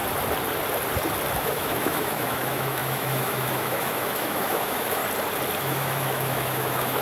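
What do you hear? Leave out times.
Shallow stream running over rocks: a steady rush of flowing water.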